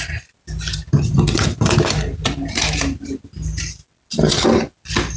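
Handling noise close to the microphone: a run of short, irregular rustles, scrapes and soft knocks as objects are moved about by hand.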